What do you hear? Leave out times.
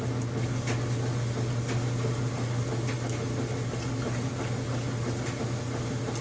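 Old top-loading washing machine agitating an empty tub of soapy water on a rinse cycle: a steady low motor hum under continuous sloshing and splashing, with occasional light clicks.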